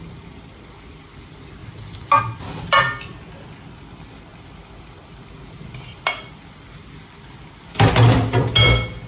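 Spatula scraping and knocking against a wok and a bowl as fried rice is scooped out: a few separate clinks, then a dense run of scrapes and knocks about seven and a half to eight and a half seconds in.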